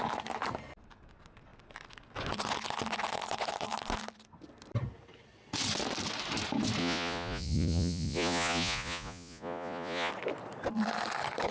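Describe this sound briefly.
Car tyre rolling over and crushing objects on asphalt, heard as several bursts of crackling and crunching. The longest and loudest stretch comes as it rolls over a pile of glass marbles, grinding and breaking them.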